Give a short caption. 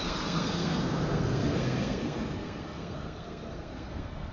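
Twin-engine wide-body jet airliner passing low overhead on final approach to land.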